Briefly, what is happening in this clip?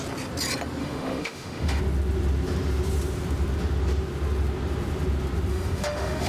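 A metal spoon clinks and scrapes in a stainless steel food pan.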